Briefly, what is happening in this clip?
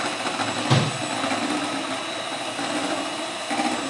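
Small two-beater electric hand mixer running steadily, whipping egg whites and sugar into marshmallow in a stainless steel pot.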